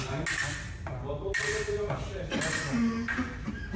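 Fencing blades clashing, steel on steel, in a parry-and-riposte drill: about four sharp strikes, each with a brief metallic ring.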